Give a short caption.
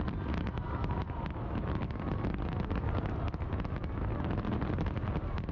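A barrage of aerial firework shells bursting without a break. A heavy low rumble of booms is packed with many sharp cracks and crackles.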